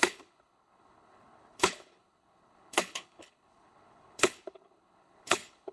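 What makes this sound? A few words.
air rifle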